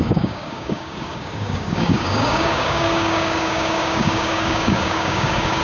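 International 7400 bucket truck's MaxxForce DT 7.6 L inline-six turbo diesel running, with wind buffeting the microphone. About two seconds in, a steady whine comes in and holds.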